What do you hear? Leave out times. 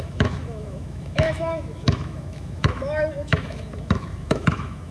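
A basketball being dribbled on asphalt.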